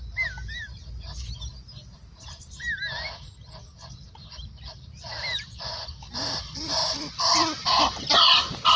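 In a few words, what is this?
goose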